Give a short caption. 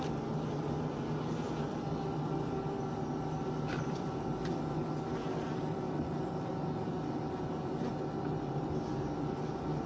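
Honeybee colony humming steadily inside a wooden Japanese-style box hive, a low even buzz of many bees. A few short knocks break in.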